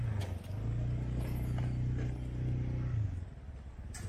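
A motor vehicle engine running close by as a loud, low, steady hum that drops away briefly twice, with a few sharp knocks or clatters over it.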